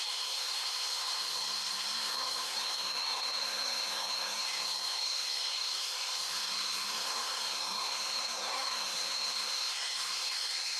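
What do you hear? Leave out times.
Compact trim router with a bearing-guided round-over bit spinning up to a steady high whine and cutting, rounding over the edges of holes in a plywood workbench top. The pitch dips slightly now and then as the bit takes load.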